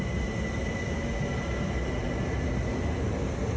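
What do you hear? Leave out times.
Electric multiple-unit passenger train running past on the track below.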